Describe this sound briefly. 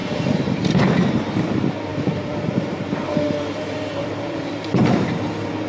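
Diesel engines and hydraulics of tracked demolition excavators running steadily.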